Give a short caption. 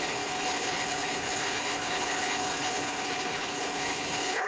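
A 3D-printer laser engraver with a 2.5 W laser module running: a steady whir from its cooling fan and motors, with several steady humming tones.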